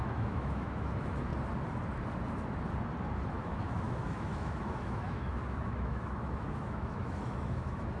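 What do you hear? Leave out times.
Busy city street ambience: a steady mix of traffic and a murmur of crowd voices.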